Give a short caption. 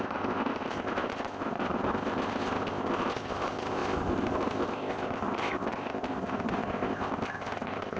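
Space Shuttle launch roar from a distance: a loud, continuous rumble thick with rapid crackling from the solid rocket boosters as the shuttle climbs. Faint voices sound underneath.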